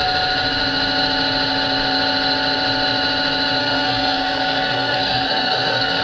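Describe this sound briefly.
Motor drive of the mill/drill's table running the table along its X axis.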